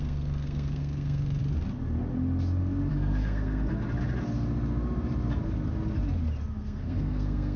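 Enviro200 Dart single-decker bus's engine heard from inside the passenger cabin: a steady low hum for about two seconds, then the engine note rising and falling in pitch as the bus accelerates, with a second rise near the end.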